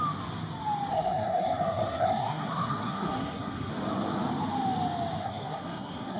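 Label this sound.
siren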